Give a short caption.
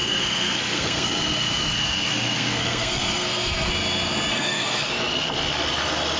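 Portable jobsite table saw running and cutting pine boards, its motor whine dropping in pitch each time a board is fed into the blade and climbing back between cuts.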